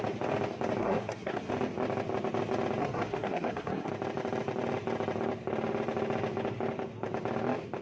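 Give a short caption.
Motorcycle engines running steadily, with the voices of a large crowd.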